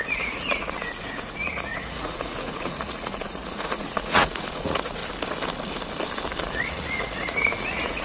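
Chopped tomatoes and green peppers simmering in oil in a stainless steel frying pan: a steady crackle of small bubbling pops, with one sharper snap about four seconds in.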